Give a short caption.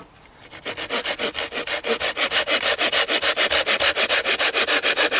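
Small hand saw cutting through a dead branch braced on a log, in three bouts of fast, even back-and-forth strokes with short pauses between them.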